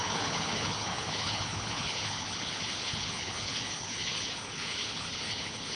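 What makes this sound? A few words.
insects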